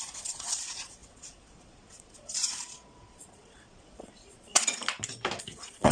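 Foil wrapper crinkling as it is peeled off a chocolate ball, then a few sharp clicks and a louder clink near the end as pieces of chocolate shell are set down on a plate.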